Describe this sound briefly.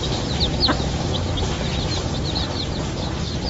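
Baby chicks peeping: many short, high, falling cheeps in a rapid, overlapping stream.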